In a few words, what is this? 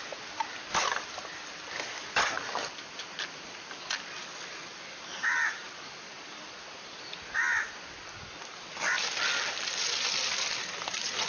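coconut shells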